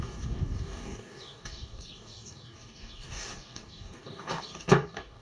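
Light handling noises of MDF boards and hand tools, with birds chirping in the background and a sharp knock about four and a half seconds in.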